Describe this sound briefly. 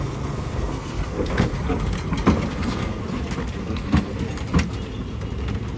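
Loaded heavy truck's diesel engine running low and steady as the truck crawls through deep mud ruts.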